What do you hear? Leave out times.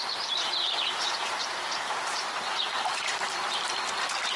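Several small songbirds chirping and trilling in short high calls, over a faint steady background hiss.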